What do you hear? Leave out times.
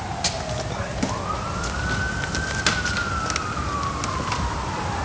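Emergency vehicle siren wailing.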